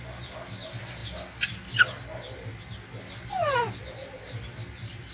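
Small birds chirping in the background, a sharp click about one and a half seconds in, and a little later one animal call that glides downward in pitch.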